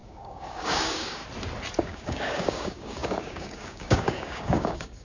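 Backyard chickens clucking, with scuffing and a few knocks from movement on the sand.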